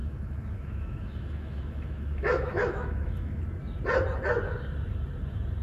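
A dog barking: two short double barks about a second and a half apart.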